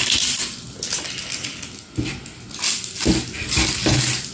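Plastic straw wrappers crinkling, with a few sharp clicks and knocks as straws are unwrapped and pushed into cardboard juice boxes.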